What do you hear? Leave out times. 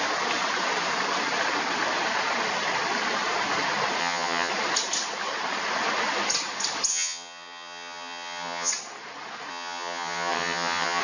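South American coatis giving short, very high-pitched squeals in a territorial dispute.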